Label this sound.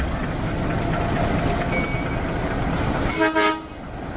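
train horn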